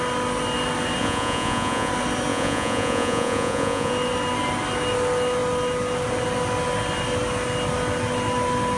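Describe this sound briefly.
Spiral freezer refrigeration plant machinery running.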